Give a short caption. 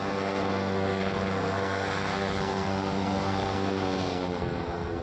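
Propeller aircraft engine running loud and steady with a drone of several tones.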